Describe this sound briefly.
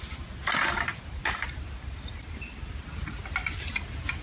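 Dry firewood sticks knocking and clattering as they are handled and laid at a small clay pot stove.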